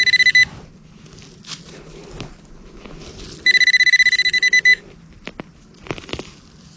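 Nokta Pulsedriver metal-detector pinpointer giving its rapid, high-pitched pulsing beep as it alerts on a metal target in the hole, in two bursts: one that stops under half a second in and another of about a second roughly halfway through. Between them, faint scratching of soil being dug by hand.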